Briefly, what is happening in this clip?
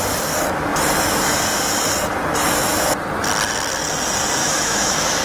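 Turning chisels cutting a spinning wooden spindle on a Union Student wood lathe: a continuous scraping hiss of shavings peeling off the wood. The hiss comes and goes as the tool bites and eases off the cut.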